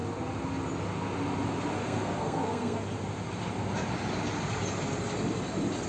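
A heavy fuel tanker truck driving past close by, its diesel engine running under steady road noise.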